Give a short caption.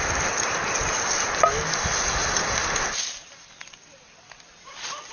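Wind buffeting the microphone over a steady outdoor hiss.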